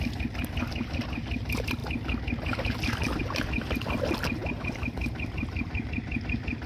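Hands splashing and groping in shallow, muddy rice-paddy water, with scattered sharper splashes. Behind it a steady high chirp repeats about six times a second.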